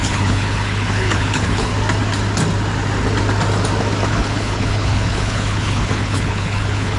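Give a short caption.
Miniature amusement-park train running steadily along its track: a low, even engine drone under the rumble of the wheels on the rails, with a few sharp clicks.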